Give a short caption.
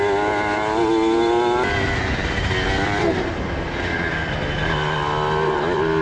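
Mini bike engine revving up and dropping back again and again as it is ridden along a dirt trail, with wind noise on the helmet-mounted microphone.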